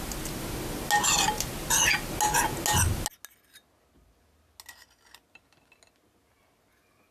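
Metal spoon scraping thick batter out of a ceramic bowl, with several sharp clinks of the spoon against the bowl. The sound cuts off suddenly a little over a third of the way in, leaving near silence with a few faint ticks.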